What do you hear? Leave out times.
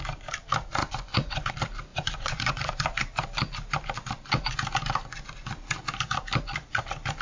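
Slow typing on a MonstarGear NINJA87 ALU XO tenkeyless mechanical keyboard with an aluminium case and plate, stock Gateron Silent Yellow linear switches, and silicone and Thinsulate dampening inside. The keystrokes come in a continuous run.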